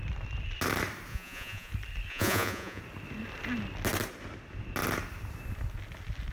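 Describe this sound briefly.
A China Red 'Bulldozer' 115-shot, 25 mm consumer firework battery firing.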